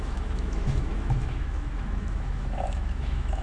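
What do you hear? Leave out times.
Coolant trickling in a thin stream from a jug into a small plastic bottle.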